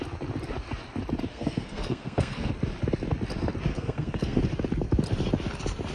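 Boots crunching through fresh snow in a steady walking rhythm, each step a dense crackle of packing snow.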